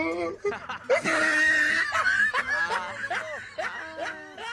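Men laughing and hooting loudly over a small fish just caught, with a louder, harsher shout about a second in.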